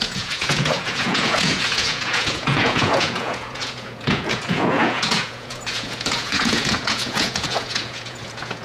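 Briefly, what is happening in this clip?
Several golden retrievers scrambling after a laser dot, their claws clicking and skittering on a hardwood floor amid excited dog whimpering.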